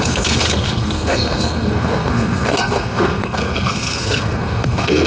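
Pickaxe and digging tools striking into gravel and stony ground, several sharp strikes spaced irregularly about a second or so apart, the clearest three in the second half.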